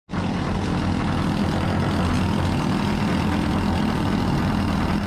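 Steady drone of heavy machinery with a constant low hum, starting just after the beginning and fading near the end.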